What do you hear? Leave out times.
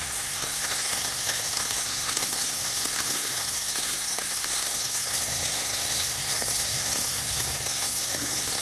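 Strips of tofu frying in a little oil in a nonstick pan over medium heat.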